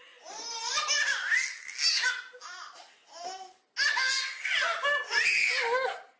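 Baby laughing in long belly-laugh bouts, with a run of short quick laughs near the end.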